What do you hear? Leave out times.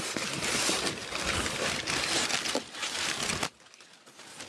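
Cardboard shipping box being opened and handled: dense rustling, scraping and crackling of cardboard and packing.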